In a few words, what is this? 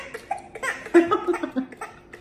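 baby crying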